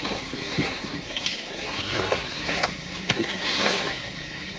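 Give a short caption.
Shallow lake water lapping and splashing gently around people sitting in it.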